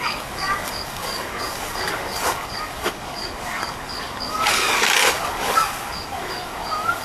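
A cricket chirping steadily, faint and high, at about three chirps a second, with a brief rustle about four and a half seconds in.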